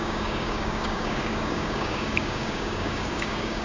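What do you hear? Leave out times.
Steady background hum and hiss of the room, with a faint steady tone under it and a few faint clicks.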